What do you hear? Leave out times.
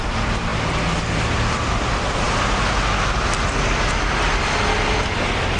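Steady street traffic noise: a continuous low rumble of cars driving on a wide city road.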